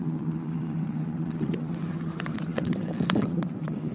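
An engine running steadily with a low, even hum. A scatter of sharp clicks and knocks comes over it in the middle.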